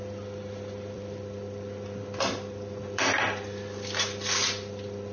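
Steady electrical mains hum, with a few brief rustling, crinkling handling noises about two to four and a half seconds in as hands work a raw pork sausage and its packaging. One sharp clink comes a little after two and a half seconds in.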